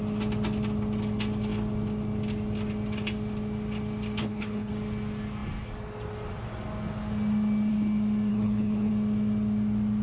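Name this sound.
tow truck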